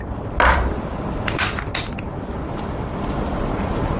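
Lipstick in its plastic case being handled: a sharp click about half a second in, then two lighter clicks about a second later and a few faint ticks, over a low steady hiss.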